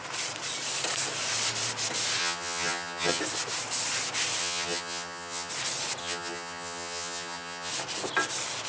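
Rubbing and wiping on the face of a new brake rotor as it is cleaned of fingerprints, an uneven scrubbing hiss with a couple of light knocks.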